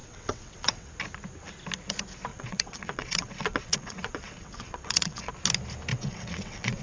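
Irregular metallic clicks and clinks of a hand tool working a bolt on the wiring harness cover of a Mercedes-Benz C180 engine, as the bolt is loosened and turned out, over a steady low hum.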